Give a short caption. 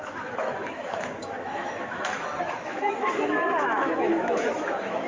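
Indistinct chatter of many voices.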